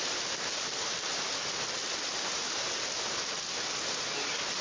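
Rain falling steadily, a continuous even hiss with no break or change.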